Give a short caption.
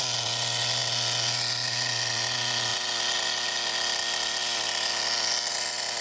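Small two-stroke nitro glow engine of a radio-controlled buggy running steadily, freshly restored after six years in storage.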